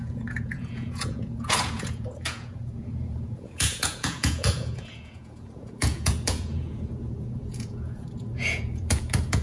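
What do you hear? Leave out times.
Eggs being cracked by hand over a bowl of brownie mix: scattered sharp taps and clicks of eggshell knocking on the bowl's rim and breaking.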